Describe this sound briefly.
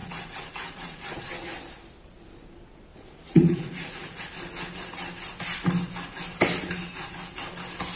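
Wooden rolling pin rolling dough out on a wooden board: a low rubbing sound with irregular knocks and clicks as the pin rolls and bumps the board.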